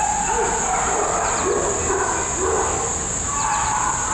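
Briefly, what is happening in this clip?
A dog barking and yipping now and then, in short calls, over a steady high-pitched drone.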